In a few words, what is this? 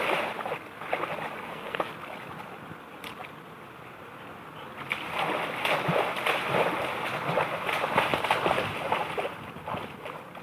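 dog splashing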